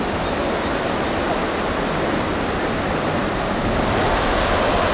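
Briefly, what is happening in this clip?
Surf breaking on a sandy beach.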